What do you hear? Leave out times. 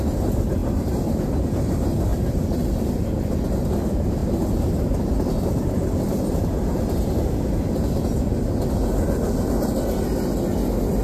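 Freight train cars, covered hoppers and boxcars, rolling past at trackside, their steel wheels running steadily on the rails.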